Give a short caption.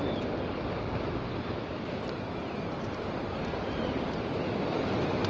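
Steady outdoor rushing noise.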